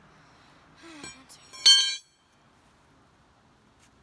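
A single sharp clink of a hard object being struck, ringing briefly, about two seconds in, after a softer knock about a second earlier.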